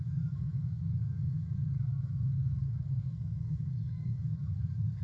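Steady low rumble of outdoor ambience, with faint bird calls in the background.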